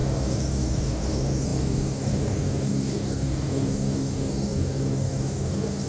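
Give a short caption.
Four Wright R-3350 radial engines and propellers of a B-29 Superfortress droning steadily in flight, heard inside the aircraft: a deep, even hum of several steady tones with a rush of airflow hiss above it.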